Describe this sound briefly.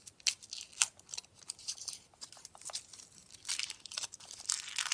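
Thin foil wrapper being peeled and torn off a Kinder Surprise chocolate egg by hand.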